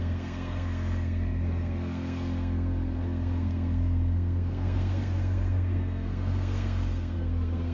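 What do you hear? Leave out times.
Small open fishing boat's motor running steadily with a low hum while under way.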